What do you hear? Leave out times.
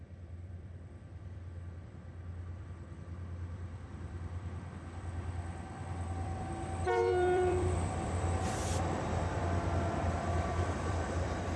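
Two ex-Queensland Railways 2300 class diesel locomotives hauling a loaded gypsum train, their engines' low drone growing steadily louder as they approach.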